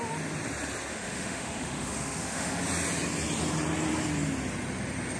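Road traffic going by on the street: a steady noise of engines and tyres, with one vehicle's engine hum rising and falling about two and a half to three and a half seconds in.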